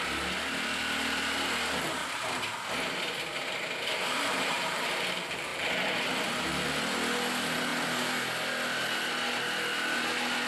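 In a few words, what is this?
electric shear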